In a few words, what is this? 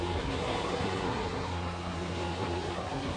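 ocean waves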